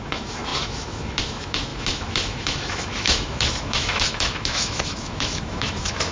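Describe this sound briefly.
Chalk writing on a blackboard.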